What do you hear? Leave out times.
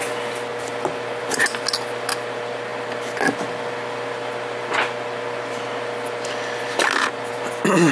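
Scattered clicks and knocks of small parts being handled at a workbench, over a steady hum with a faint held tone.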